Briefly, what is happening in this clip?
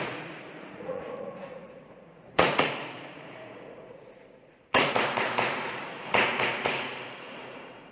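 Airsoft guns firing in a concrete hall.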